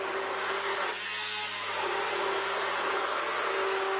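Electric hand-held immersion blender running steadily in a bowl of pancake batter, its motor tone wavering briefly about a second in as it churns the batter.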